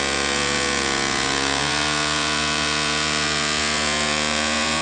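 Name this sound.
motorcycle engine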